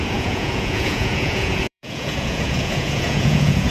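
Steady roar of road traffic at a busy junction. It drops out for an instant about halfway through, then a low engine rumble from a vehicle idling close by grows louder toward the end.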